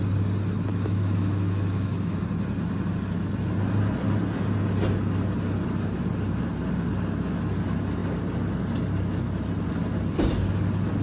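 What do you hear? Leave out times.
Mack MR rear-loader garbage truck's diesel engine running steadily while the McNeilus body's hydraulic container lift holds a commercial dumpster tipped over the hopper. A few sharp knocks and bangs from the container and its contents break through the engine hum.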